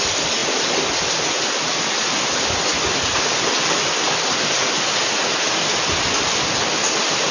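Rain falling on dense tree foliage, a steady, even hiss.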